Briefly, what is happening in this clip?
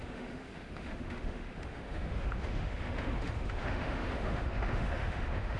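Wind buffeting the microphone of a mountain bike rider in motion, over the rush and crunch of tyres on a dry dirt trail.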